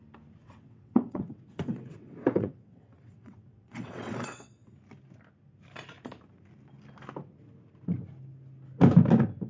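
Plastic cabinet of a Sharp top-loading washing machine knocking, thudding and scraping as it is tipped from its side back onto its base on a concrete floor: a run of separate knocks, a scraping rush about four seconds in, and the loudest thump and scrape near the end.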